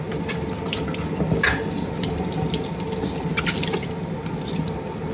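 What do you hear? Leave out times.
Kitchen tap running into a sink while food is rinsed by hand, with splashing and light clatter.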